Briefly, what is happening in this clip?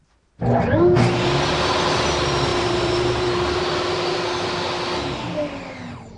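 A few knocks and sliding sounds of a plywood sled and panel being handled on a portable DeWalt table saw.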